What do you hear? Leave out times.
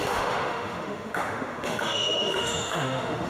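Table tennis ball being served and rallied: sharp clicks of the celluloid ball off bats and table, with a few short high squeaks, over background chatter of voices.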